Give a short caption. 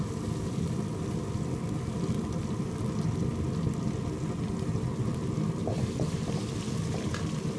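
Onions, tomatoes and curry leaves sizzling steadily in hot oil in an aluminium wok, with a metal spatula stirring and scraping as a spoonful of paste is mixed in.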